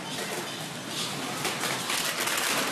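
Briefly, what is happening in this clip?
Irregular rattling and clattering of store shelving and merchandise shaken by the earthquake, a dense stream of small sharp knocks with no steady tone.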